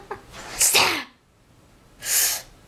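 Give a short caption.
A boy's vocal noises: breathy hissing, a quick run of short pitched huffs.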